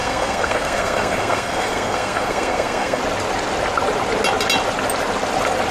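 A pot of chickpea curry gravy simmering on a gas stove, bubbling and gurgling steadily, with a couple of light clicks about four seconds in.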